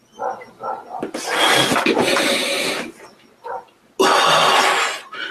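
A person draws a hit of smoke through a 14-inch glass steamroller pipe, a breathy rush lasting about two seconds, then breathes the smoke out in a stronger exhale about four seconds in.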